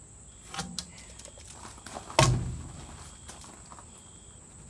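Handling sounds of marking a wooden 2x4: a few light clicks and taps, with one sharp knock about two and a half seconds in as a tool or the board is set down.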